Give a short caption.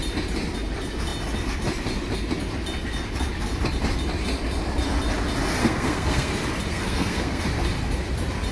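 Loaded freight cars of a Union Pacific manifest train rolling past at a grade crossing: a steady rumble with wheels clattering over the rail joints. The crossing bells, one of them a Safetran mechanical bell, keep ringing over it.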